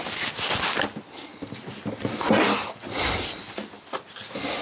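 Metal clicks and knocks from a break-bar torque wrench being fitted and pulled on the terminal nuts of a battery isolator switch, with handling noise on the workbench. There is a sharp ringing click about a second in and a heavier knock about two and a half seconds in.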